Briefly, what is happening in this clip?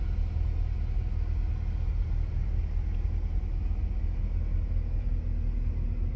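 A 2020 Nissan NV200 cargo van's four-cylinder engine idling: a steady low rumble with a faint hum.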